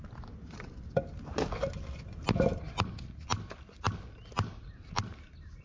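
Stone pool coping being tapped down into its mortar bed to bring it level: a light knock, then a steady run of sharp taps about twice a second from about two seconds in.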